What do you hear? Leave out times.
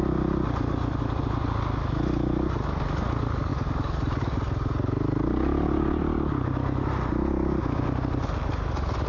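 Dirt bike engine ridden hard off-road, its pitch rising and falling again and again with the throttle and the gear changes, with scattered knocks and rattles over rough ground.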